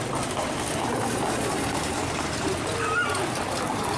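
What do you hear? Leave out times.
Spectators talking at a harness racetrack, with faint clatter of trotting horses' hooves mixed in.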